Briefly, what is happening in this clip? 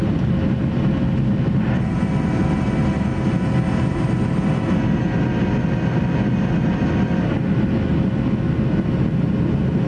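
Boeing 737-700 cabin noise in the climb: the steady roar of its CFM56-7B engines and rushing air, heard from a window seat over the wing.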